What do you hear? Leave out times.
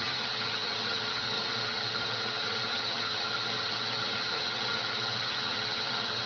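Small electric grain grinder running steadily, grinding grain fed from a pot on top, with an even motor hum and a high whine.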